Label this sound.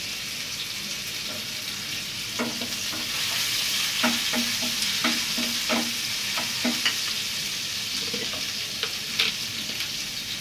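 frying onions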